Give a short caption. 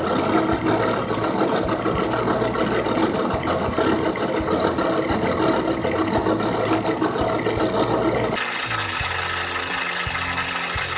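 Drill press running, spinning a bolt head against 1000-grit sandpaper to sand it smooth: a steady motor hum mixed with the rasp of abrasive on metal.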